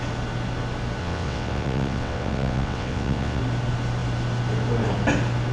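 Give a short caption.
Room tone in a quiet talk venue.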